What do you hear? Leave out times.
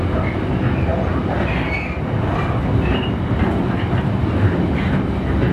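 Freight train of container flat wagons rolling past: a steady rumble and clatter of steel wheels on the rails, with short high-pitched wheel squeals now and then.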